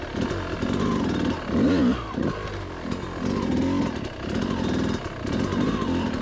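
Yamaha dirt bike's single-cylinder engine under way, its pitch rising and falling over and over as the throttle is opened and eased off at low speed.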